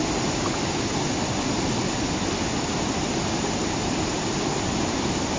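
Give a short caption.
Muddy flash-flood torrent rushing over rocks and a road crossing: a steady, continuous rush of water, broken by three brief gaps of silence.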